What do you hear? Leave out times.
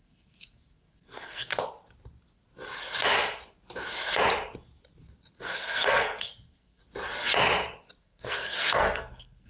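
Chef's knife slicing a peeled raw potato on a bamboo cutting board: about a dozen slow, separate cuts, each ending in a knock of the blade on the board.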